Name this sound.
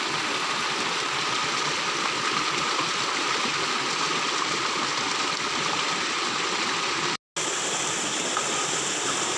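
stream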